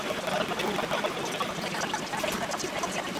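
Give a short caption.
Napolitan spaghetti with sausage sizzling in a frying pan, a steady crackle, with light clicks and taps of chopsticks as portions are lifted out.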